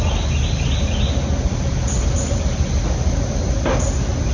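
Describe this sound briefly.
Outdoor background: a steady low rumble.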